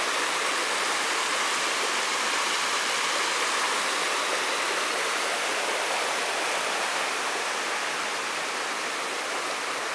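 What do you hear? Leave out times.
Steady rushing of a shallow stream flowing over rocks, an even hiss-like wash of water.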